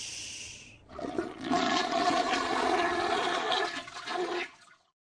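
A toilet flushing: a loud hiss at the start fades over about a second, then water rushes for about three seconds and cuts off suddenly.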